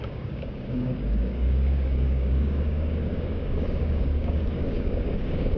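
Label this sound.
car engine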